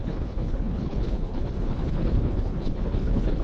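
Loud wind buffeting a motorcycle rider's helmet microphone while riding, a steady low rumble.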